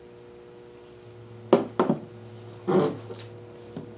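Knocks from a stretched canvas's wooden frame bumping the plastic-covered table as it is tilted: two sharp knocks close together, then a duller bump about a second later and a small tick near the end, over a faint steady hum.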